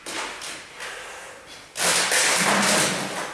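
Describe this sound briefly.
Grappling on interlocking foam floor mats: bodies and limbs scuffling and thudding against the mats.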